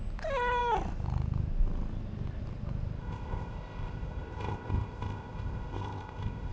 Sound effects > Animals
250629 Perran greeting meow - MKE600
Subject : Date YMD : 2025 June 29 Sunday Morning (07h30-08h30) Location : Albi 81000 Tarn Occitanie France. Sennheiser MKE600 with stock windcover P48, no filter. Weather : Sunny no wind/cloud. Processing : Trimmed in Audacity. Notes : She often meows when we come close to her or about to pet her. But she doesn't meow when she comes over for pets or anything, she just meows for food otherwise. Tips : With the handheld nature of it all. You may want to add a HPF even if only 30-40hz.
Tascam, mke600, meowing, FR-AV2, mke-600, meow, cat, Perran, Middle-aged, greeting, hello, fat, female, indoor